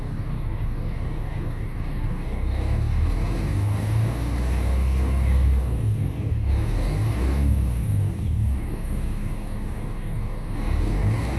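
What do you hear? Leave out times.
Volvo B12M bus's 12.1-litre D12 six-cylinder diesel being revved in neutral while standing, engine speed rising and falling repeatedly. A few brief hisses cut in along the way.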